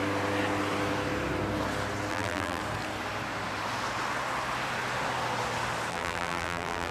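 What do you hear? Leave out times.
Road traffic.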